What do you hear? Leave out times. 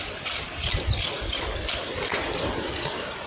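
Irregular sharp clicks and ticks over a faint outdoor background.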